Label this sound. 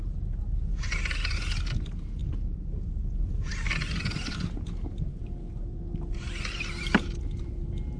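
fishing reel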